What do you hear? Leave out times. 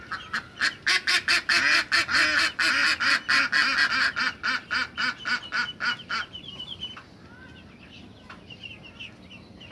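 Chickens and ducks calling.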